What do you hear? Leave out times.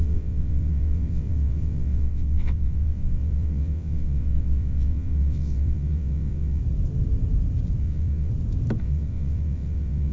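A steady low rumble.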